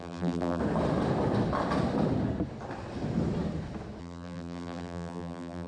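Bowling ball rolling down the lane into the pins: a loud rumbling clatter for the first three seconds or so, then the lower steady din of the alley.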